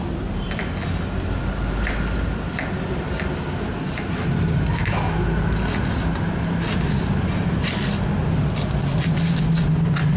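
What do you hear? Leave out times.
Kitchen knife dicing raw bamboo shoot on a plastic cutting board.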